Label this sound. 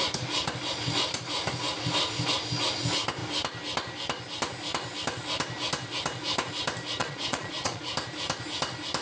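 power hammer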